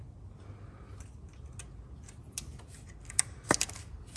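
Small plastic clicks and ticks from an engine wiring connector being worked by hand as its locking tab is slid out and the clip is squeezed to release it. The clicks are scattered and irregular, and the loudest comes about three quarters of the way through.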